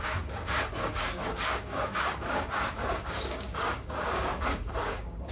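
A stiff hand brush sweeping the floor of an aviary, in repeated brushing strokes about three a second.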